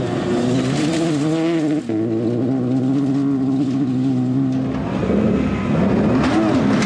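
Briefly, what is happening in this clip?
Citroën DS3 rally car's engine revving hard through gear changes, with its pitch rising and falling, as it drives on a gravel stage. Later the engine sound carries on with swooping revs over a busier background.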